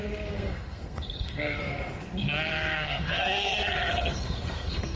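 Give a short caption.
A flock of Zwartbles sheep bleating faintly, about six short wavering calls.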